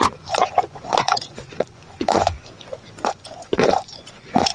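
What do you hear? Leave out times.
Close-miked biting and chewing of crisp chicken momos, a steady run of sharp crunches.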